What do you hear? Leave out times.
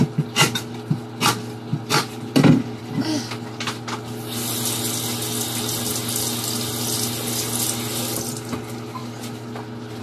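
A knife chopping lemongrass on a cutting board.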